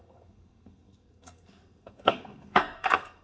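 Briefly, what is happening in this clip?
Screwdriver clicking and scraping against the terminal screws and wires of an air-conditioner disconnect block, in scattered small clicks.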